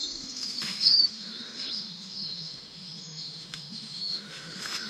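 Birds chirping and calling steadily in the bush, with one louder chirp about a second in. Now and then come faint rustles and clicks of bramble leaves and stems as berries are picked by hand.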